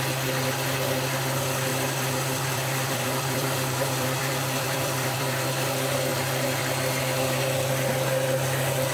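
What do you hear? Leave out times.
Oster countertop blender running steadily at a constant speed, mixing a liquid chocolate-milk base.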